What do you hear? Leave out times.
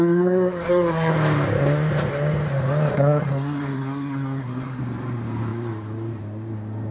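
Race car's engine driving a slalom course, pulling up through the revs and dropping back again and again as the driver accelerates and lifts off between gates.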